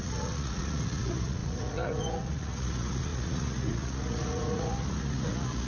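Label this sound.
motorcycle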